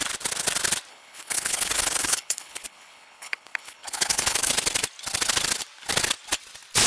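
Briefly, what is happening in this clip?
Handsaw sawing into a wooden staff head in a series of short strokes.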